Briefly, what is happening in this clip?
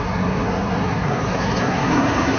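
Honda Fit hybrid running with an aftermarket Kakimoto Kai exhaust, heard from inside the cabin as the car pulls away, with a steady low hum over road noise.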